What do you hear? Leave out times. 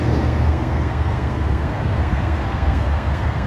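Steady engine and road noise of a vehicle moving along a freeway, a constant low drone.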